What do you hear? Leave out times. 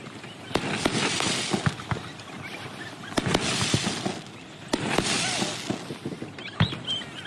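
Fireworks display.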